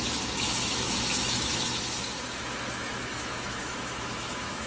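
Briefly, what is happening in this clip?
Steady hissing of a pot of clam soup cooking on an electric stove.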